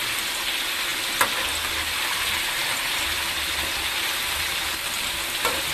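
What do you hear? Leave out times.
Chicken pieces frying in bubbling hot oil in a wok, a steady sizzle, with now and then a sharp click or scrape of the spatula against the wok as the pieces are turned.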